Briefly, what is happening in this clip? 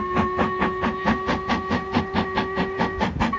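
Steam locomotive of the Jacobite steam train working hard, its exhaust beating in a fast, even rhythm that grows steadily louder.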